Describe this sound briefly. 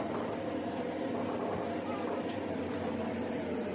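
Steel ladle scraping and stirring sliced onions, green peppers and paneer around a metal frying pan on the stove: a rasping scrape of metal on metal, repeated stroke after stroke.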